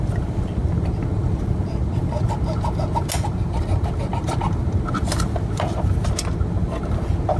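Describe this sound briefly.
Small plastic clicks and soft rubbing from handling a fiber optic connector cleaning cassette and a duplex fiber connector.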